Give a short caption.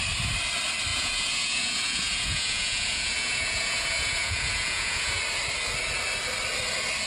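A steady hiss with irregular low rumbles underneath.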